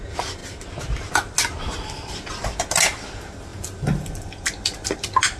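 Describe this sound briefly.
A metal food can being handled and tipped over a saucepan: scattered light clicks and taps.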